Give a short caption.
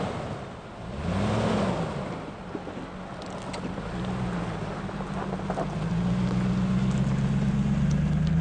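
Off-road SUV engine running at low speed, its revs rising and falling as it crawls over a rocky trail.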